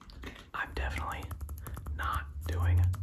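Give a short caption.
A man whispering close to the microphone, with many quick light clicks and taps between the words.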